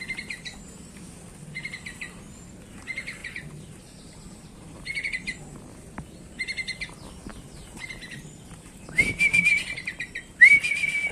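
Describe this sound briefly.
Birds chirping.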